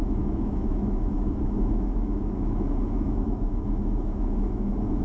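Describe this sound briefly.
Steady low rumble of a car driving at road speed: engine and tyre noise heard from inside the cabin.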